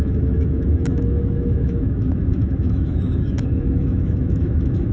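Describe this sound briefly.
Steady low rumble of an airliner's cabin, engine noise and rushing air heard from a window seat, as the plane descends on approach to land.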